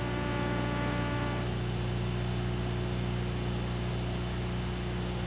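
Steady electrical mains hum and hiss from an old video transfer, with no clear sound from the game. For about the first second and a half a faint pitched tone with several overtones sounds over it and then stops.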